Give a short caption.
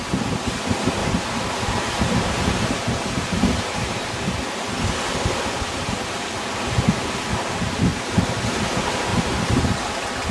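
Wind buffeting the microphone in uneven low gusts.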